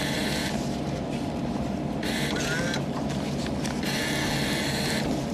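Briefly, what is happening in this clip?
Vending machine bill acceptor whirring in several short spells as dollar bills are pulled in and validated, each one accepted and credited. A steady low hum runs underneath.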